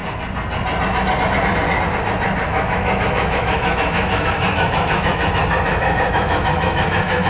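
Steady mechanical running noise with a fast, even flutter over a low hum.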